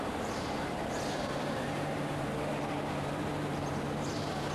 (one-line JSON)
{"title": "Mercado da Ribeira, São Paulo, Lisbon, Portugal - Mercado Municipal da Ribeira", "date": "2012-05-29 12:13:00", "description": "Inside the Ribeira Market, people, space resonance, vegetables and food chopping", "latitude": "38.71", "longitude": "-9.15", "altitude": "7", "timezone": "Europe/Lisbon"}